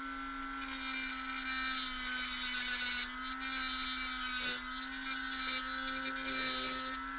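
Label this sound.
rotary tool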